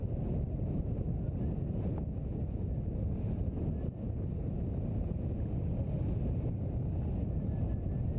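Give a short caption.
Steady, loud rush of airflow buffeting the microphone of a camera mounted on a hang glider in flight.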